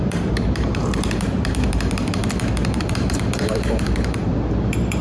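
Many quick, irregular little clicks and ticks over a steady low background rumble.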